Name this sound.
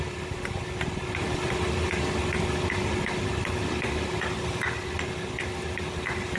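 tapping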